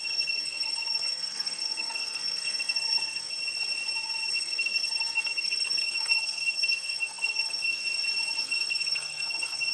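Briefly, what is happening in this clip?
Insects droning in forest, with a steady high-pitched tone that holds without a break.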